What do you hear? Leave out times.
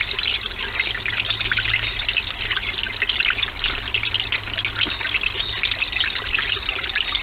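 Steady trickle of water running from a small stone fountain into a pool, with a few soft knocks.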